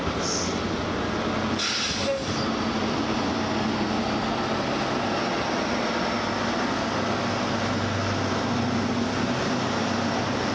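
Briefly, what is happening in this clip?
A First Great Western High Speed Train (InterCity 125) running past, wheels rumbling on the rails and the Class 43 power car's diesel engine droning.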